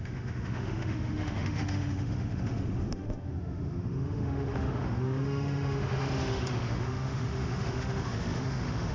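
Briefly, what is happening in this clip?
Snowmobile engine running under the rider, revving up and easing off so its pitch rises and falls several times as it moves slowly along a slushy road shoulder.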